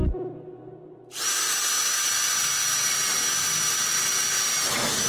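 Cordless drill boring out holes in a steel landing-gear-leg bracket, running steadily with a high whine. It starts about one and a half seconds in and dips briefly near the end.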